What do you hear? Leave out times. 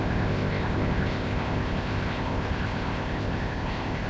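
Pakistan Railways passenger coaches rolling past on the rails over a short concrete canal bridge, wheels clattering on the track.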